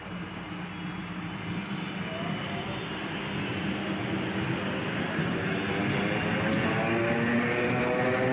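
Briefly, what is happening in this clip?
Passenger train pulling away from the platform and gathering speed, with a low rumble from the cars.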